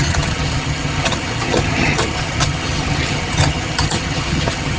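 Small scissors snipping excess green appliqué fabric close to the stitch line: a run of faint, irregular snips, the loudest about four seconds in.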